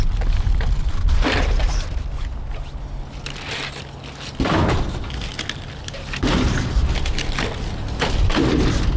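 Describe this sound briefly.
Cases of bottled drinks being lifted and set down in stacks.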